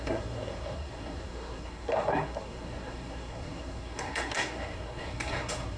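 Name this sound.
hand tool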